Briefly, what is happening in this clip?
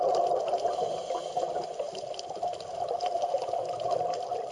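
Muffled underwater water noise picked up through a camera's underwater housing.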